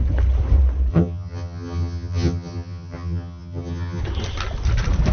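Fishing boat underway at sea: a loud, steady low drone with wind buffeting the microphone, broken by a few sharp knocks.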